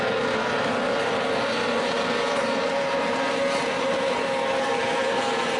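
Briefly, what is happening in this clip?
Several 15 hp outboard engines on small racing boats running flat out together, their overlapping notes making one steady, unbroken drone.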